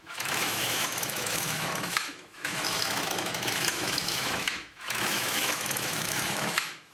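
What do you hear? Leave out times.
Silver Reed LK150 knitting machine carriage pushed back and forth across its plastic needle bed, knitting six rows.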